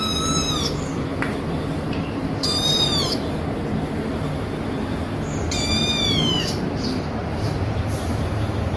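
Kittens meowing: three high-pitched mews, each under a second and dipping at the end, about three seconds apart.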